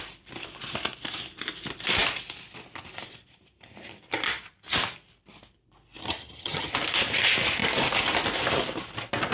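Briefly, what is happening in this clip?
Paper crinkling and tearing: sheets of newspaper and paper documents being handled and ripped by hand.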